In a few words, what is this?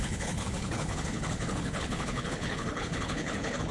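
steam train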